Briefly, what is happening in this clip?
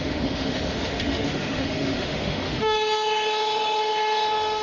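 Diesel locomotive approaching and passing at speed.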